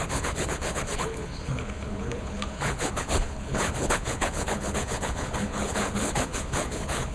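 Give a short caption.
Stiff-bristled hand scrub brush scrubbing carpet pile in rapid back-and-forth strokes, the bristles rasping over the fibres.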